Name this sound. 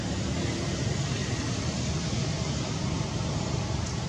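traffic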